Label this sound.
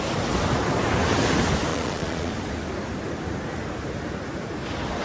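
ocean waves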